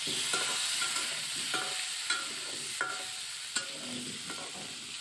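Small whole potatoes sizzling in hot oil in an iron wok, turned with a spatula that scrapes and knocks against the pan in a run of sharp clicks, a little more than one a second.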